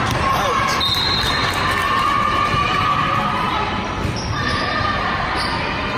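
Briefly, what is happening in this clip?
Indoor volleyball play.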